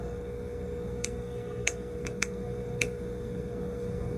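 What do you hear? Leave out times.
A kitten eating from a metal plate: a scattering of sharp, sparse clicks and crunches as it chews and its teeth knock the plate, over a steady electrical hum.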